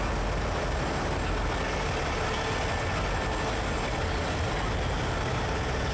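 Steady, loud rumble of heavy vehicle engines running, with no breaks or changes.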